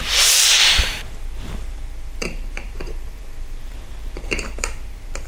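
A short breathy hiss, then scattered light clicks and taps from a camera lens and its plastic caps being handled and fitted.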